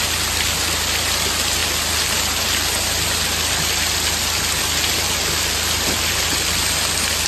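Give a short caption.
Water from a small spring-fed waterfall splashing steadily down mossy, fern-covered rock, an even, unbroken rush of falling water.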